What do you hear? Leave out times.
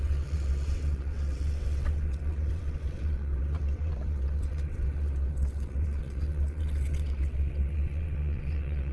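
Steady low rumble inside a car, with soft clicks and smacks of biting and chewing a glazed chicken wing.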